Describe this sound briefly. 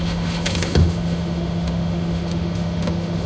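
Scattered light clicks and taps of tools, film and broken glass being handled on a workbench while a cracked iPad screen is lifted off, over a steady low hum.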